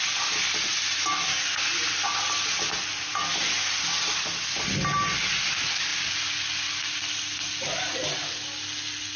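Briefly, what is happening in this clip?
Masala-stuffed brinjals sizzling in hot oil in a metal kadhai, with no water added yet.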